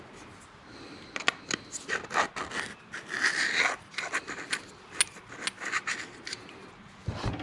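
Hands turning and rubbing a steel hydraulic cylinder gland fitted with new seals: a run of light rubs and scrapes with sharp clicks, then a dull knock near the end as it is set down.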